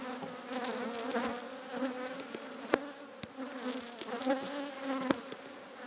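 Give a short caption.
Honeybees buzzing around an open hive, a steady wavering hum from many bees. A few sharp clicks and knocks.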